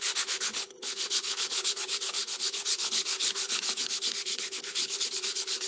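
A small brush scrubbed rapidly back and forth over freshly CNC-milled thin beech plywood, about seven strokes a second, clearing dust and fuzz from the cut reindeer shapes. The strokes break off briefly about half a second in.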